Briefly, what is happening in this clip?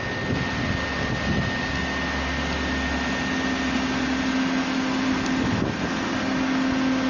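Everlast 205 plasma cutter's cooling fan running at idle, a steady whirring hum with a held tone.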